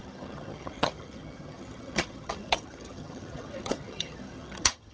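Sharp knocks of ceremonial guards' boot heels and rifle drill on stone paving, irregular and about a second apart, over a low murmur. The background drops out briefly near the end.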